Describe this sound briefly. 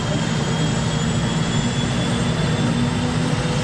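Eurocopter Super Puma helicopter running on the ground with rotors turning before takeoff: a steady rumble of its twin turboshaft engines and rotor, with a faint high turbine whine.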